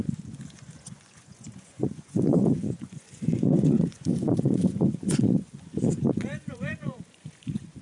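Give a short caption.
Shallow water splashing and sloshing as a hooked striped bass is drawn through the rocky, weedy shallows and grabbed by hand.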